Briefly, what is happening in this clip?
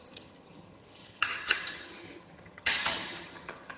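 Metallic clinks and clicks of a ratchet and socket extension going onto and turning the bolts of an engine pulley, in several short bursts.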